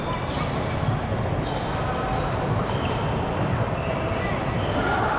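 Busy indoor badminton hall: many short, high squeaks of court shoes on the wooden floor and footfalls, over a steady background of people talking.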